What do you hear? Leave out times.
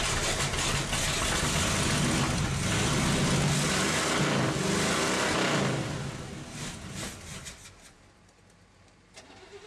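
Starter cranking the cold Chevy 350 V8 on a newly changed battery, with a steady pulsing rhythm, after the truck has sat for about eight months.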